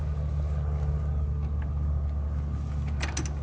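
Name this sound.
trike frame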